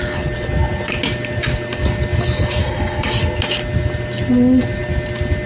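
A spoon clicking and scraping against a plastic plate as a child scoops up food, with a handful of sharp clicks spread through.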